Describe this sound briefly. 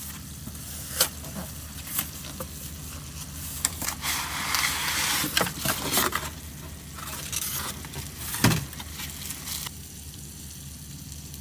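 Taco meat sizzling in a skillet over a gas burner, with cardboard and packaging rustling and knocks as a slow cooker is lifted out of its box.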